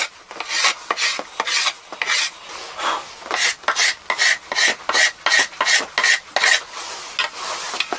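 Cabinet scraper drawn along a yew bow stave in quick, repeated scraping strokes, about three a second, some with a thin squeal, rounding off the sharp edges of the bow. The strokes thin out near the end.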